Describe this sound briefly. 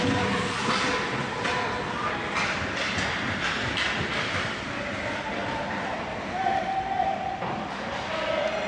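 Ice hockey game sounds in an indoor rink: skates scraping the ice, sticks and puck clacking and knocking against the boards.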